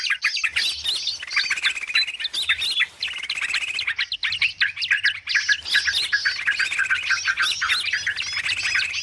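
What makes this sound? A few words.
birds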